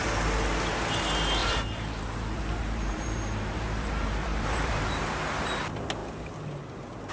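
Road traffic with car engines idling and running, and a low engine rumble that weakens about five seconds in.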